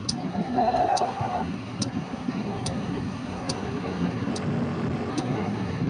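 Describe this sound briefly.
Small motorbike engine running.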